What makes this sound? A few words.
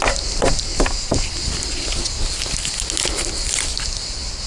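taps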